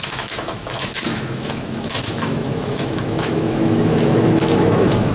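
Small clicks and crinkles of a cardboard card pack's wrapping being handled and pulled open, with a low steady hum swelling near the end.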